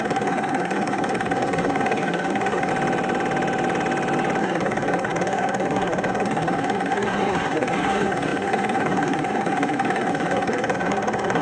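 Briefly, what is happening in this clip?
Super 8 film projector running.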